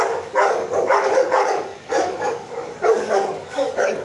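Shelter dogs barking over and over, about two barks a second.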